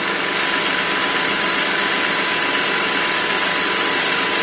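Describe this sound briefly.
iRobot Roomba S9+ robot vacuum running its motor steadily while sitting motionless, an even whir with a constant tone and no change in pitch or level: the robot stuck in what the owner calls a catatonic 'zombie' state.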